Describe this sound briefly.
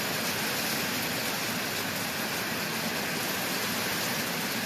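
Heavy rain pouring down on trees and foliage, a dense, steady hiss that holds level throughout.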